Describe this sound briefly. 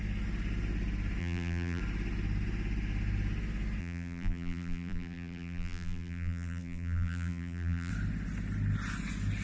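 A sailboat's small inboard engine running steadily at idle.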